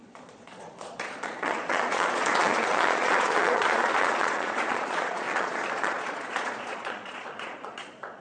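Audience applauding: the clapping starts about half a second in, builds to a peak and tapers off near the end.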